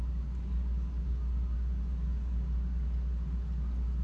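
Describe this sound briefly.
Steady low hum and rumble of a large aquarium's running equipment, its pumps and bubbling air lines, unchanging throughout.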